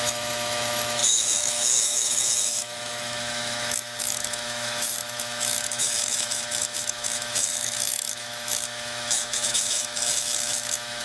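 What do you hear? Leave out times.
Bare hard disk drive platter spinning with a steady whine of several tones.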